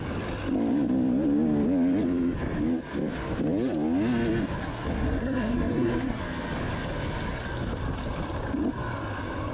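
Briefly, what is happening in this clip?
Off-road dirt bike engine heard from the rider's camera at race pace.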